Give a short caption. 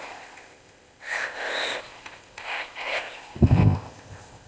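WLtoys 124019 RC buggy's electric motor whining as it is driven fast over grass, the pitch rising and falling with the throttle.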